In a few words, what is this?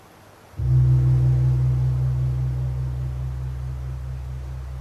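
gong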